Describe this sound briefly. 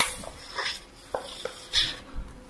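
Folded paper balloon being handled and pressed into shape: paper crinkling and rustling with sharp crackles.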